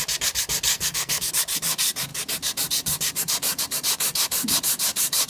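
Wet sanding by hand with 800-grit wet/dry sandpaper on an aluminum passenger-car body, in rapid, even back-and-forth strokes, working out a deep scratch.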